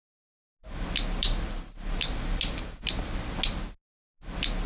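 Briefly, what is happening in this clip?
Clockwork wind-up key being turned, a ratchet clicking in short turns of about two sharp clicks each, with a faint hiss. The turns come in three quick groups with brief pauses between.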